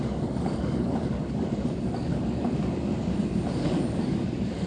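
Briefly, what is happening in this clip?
Electric commuter train running along the platform with a heavy wheel-on-rail rumble and a few sharp clacks.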